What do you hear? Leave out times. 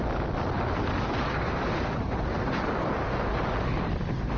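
Wind rushing over a GoPro action camera's microphone at riding speed, with the snowboard's base and edges hissing and scraping over the snow. The rush is steady and loud, easing briefly a few times as the board turns.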